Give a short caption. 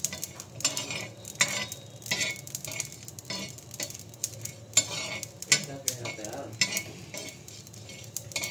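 Metal spoon stirring and scraping whole spices (coriander seeds, ajwain, black pepper, cloves and cinnamon sticks) as they dry-roast on a flat tawa, giving an irregular run of clicks and scrapes over a light sizzle.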